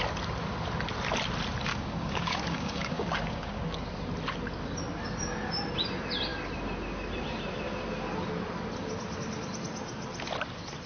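Water sloshing and splashing in a plastic basin as hands scrub a baby monkey in soapy bathwater, with short irregular splashes throughout.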